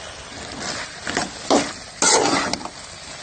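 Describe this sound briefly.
A spatula stirring and scraping spice-coated chicken around a large metal kadai in irregular strokes, over a faint sizzle from the pan.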